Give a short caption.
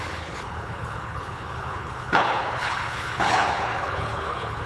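Padel rally.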